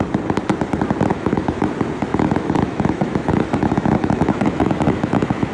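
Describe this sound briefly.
Fireworks going off.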